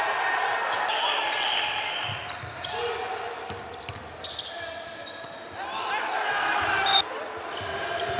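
Live basketball court sound: a ball bouncing on the hardwood floor, with players calling out to each other and sharp knocks of play.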